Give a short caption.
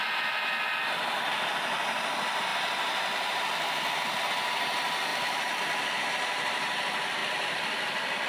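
HO-scale Santa Fe diesel locomotives passing.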